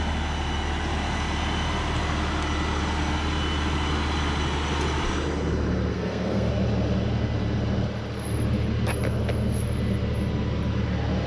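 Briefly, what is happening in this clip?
A 42 hp LS compact tractor's diesel engine running steadily as the tractor drives across the grass.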